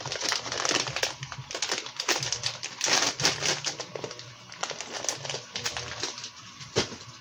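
Plastic fishing-bait packaging crinkling and rustling as it is handled, with irregular clicks; a louder crinkle about three seconds in and a sharp click near the end.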